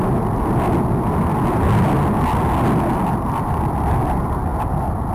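Aircraft flying past, its engine noise a loud, steady rush.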